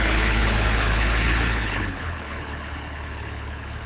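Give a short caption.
Diesel engine of a JCB 3CX backhoe loader running as the machine drives and manoeuvres, with its revs going up and down.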